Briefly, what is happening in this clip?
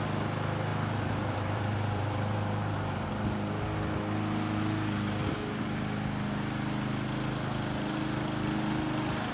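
Gas walk-behind lawn mower engine running steadily under load while mowing grass.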